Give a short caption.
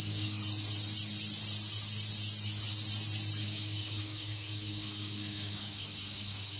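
Forest insect chorus: a continuous high-pitched shrill trill that holds steady throughout, with a low steady hum beneath it.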